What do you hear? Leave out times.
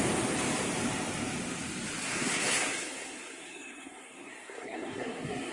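Small ocean waves breaking and washing up a sandy beach at the water's edge.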